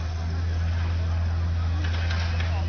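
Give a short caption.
A man speaking over a loudspeaker, pausing between phrases.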